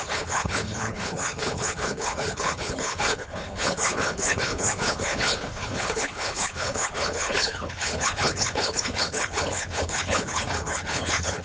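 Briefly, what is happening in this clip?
Small hand file scraping back and forth over the tip of a clamped wire in quick, steady strokes, filing the point of an eel fishing hook.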